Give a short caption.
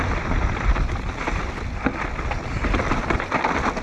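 Mountain bike descending a loose, rocky single track: tyres crunching over dirt and stones, with many small clicks of stones and the bike rattling, and wind rushing on the microphone.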